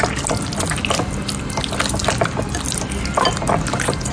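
A hand squeezing and turning raw chicken pieces in a bowl of soy-sauce and oyster-sauce marinade, making irregular short wet squishes.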